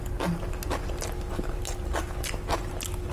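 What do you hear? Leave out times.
Close-miked eating of a bun pizza, a soft bread bun filled with melted cheese: bites, chewing and many wet mouth clicks.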